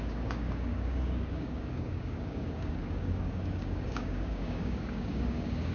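Steady low rumble of road traffic, with a few light clicks and taps from the circuit board and cables being handled, one near the start and one about four seconds in.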